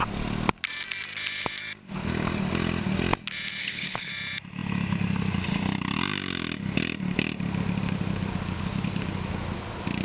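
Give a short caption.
Honda TRX250EX sport quad's single-cylinder four-stroke engine, fitted with a Wiseco piston, revving up and down as it is ridden hard, its pitch rising and falling with the throttle. The sound breaks off briefly several times.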